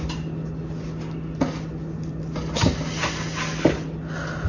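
Plastic spatula scraping and knocking lightly against a nonstick griddle pan as it is worked under a pancake, a few soft knocks over a steady low hum.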